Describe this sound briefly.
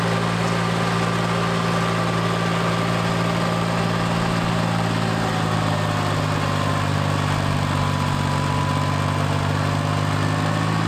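Yanmar FX175 mini tractor's diesel engine running steadily under load while driving a rear-mounted rotary tiller through soil.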